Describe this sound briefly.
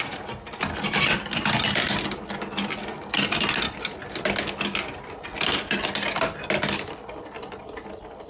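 Small plastic balls rolling and rattling down a plastic block-built marble run, clicking over the track joints and stair-like steps and swirling round the funnel bowls.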